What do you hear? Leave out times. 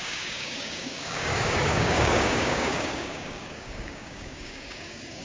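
Black Sea surf.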